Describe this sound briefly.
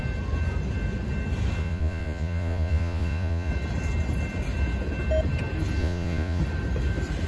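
Freight train of boxcars and tank cars rolling steadily past a grade crossing: a continuous low rumble of wheels on rail, with the crossing signal's bell ringing on a steady high tone throughout.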